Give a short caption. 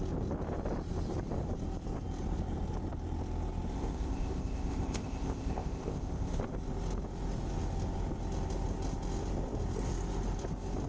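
Steady low rumble of street traffic and motor vehicles, mixed with wind buffeting the microphone.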